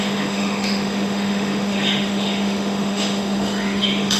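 Spoon and fork clinking against a plate once near the end, over a steady low hum, with a few faint, short, high chirps.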